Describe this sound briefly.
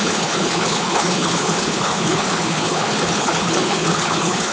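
Homemade hybrid jet thruster, a 3D-printed compressor spun by an electric motor feeding propane combustion in a stainless steel water-bottle combustor.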